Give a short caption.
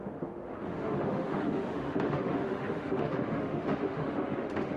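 Many distant fireworks going off at once.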